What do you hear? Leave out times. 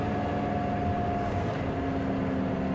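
MCW Metrobus double-decker on the move, heard from inside the passenger saloon: the engine runs with a steady whine from the driveline.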